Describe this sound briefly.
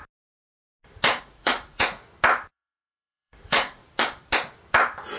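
Hand claps in a steady rhythm.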